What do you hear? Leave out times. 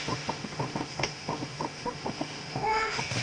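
Hot oil sizzling in a frying pan with many quick, light crackles as breaded egg halves deep-fry.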